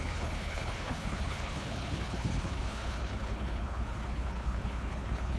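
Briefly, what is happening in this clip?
CAT 906H wheel loader's diesel engine running.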